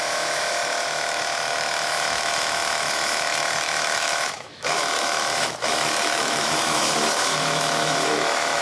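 Cordless 21 V battery pressure washer running: a steady whine from its pump motor over the hiss of the water jet spraying a car tyre. It cuts out briefly twice about halfway through.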